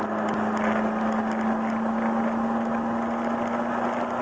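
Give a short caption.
A vehicle's engine pulls through the gears on a drive.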